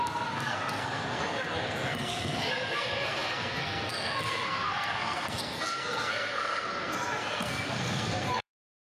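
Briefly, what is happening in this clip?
Live gym sound of an indoor volleyball rally: many overlapping voices of players calling and shouting, echoing in a large hall, with repeated sharp hits of the ball.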